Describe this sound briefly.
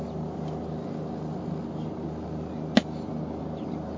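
A boat's engine running steadily.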